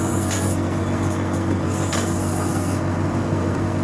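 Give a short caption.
Steady low electrical hum, with a few soft hissing scrapes of a pen drawing strokes on the board.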